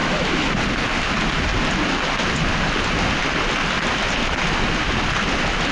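Heavy rain falling steadily, with many scattered ticks of individual drops striking close by.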